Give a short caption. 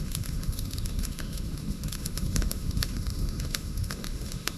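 Wood fire crackling, with frequent sharp pops and snaps over a low steady rush.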